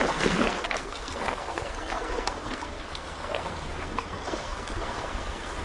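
Fast, shallow river water rushing and splashing close by, with a louder splash in the first half second.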